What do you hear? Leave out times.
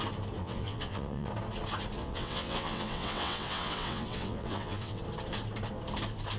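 Subaru rally car's flat-four engine running hard at high revs, the revs rising and falling, heard from inside the stripped cabin. Loose gravel clatters and hisses against the underbody and wheel arches, heavier in several stretches.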